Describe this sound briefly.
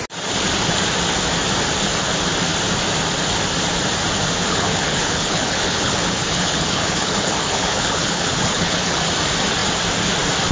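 Steady rush of a mountain stream cascading over rocks.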